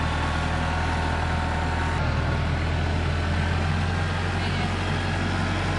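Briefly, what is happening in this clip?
TYM T474 HST compact tractor's diesel engine running steadily with a low, even drone while the tractor is driven.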